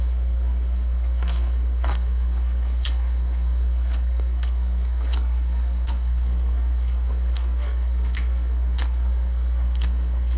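Close-up chewing of a mouthful of lunchbox food, with scattered short bites and clicks, over a steady low hum.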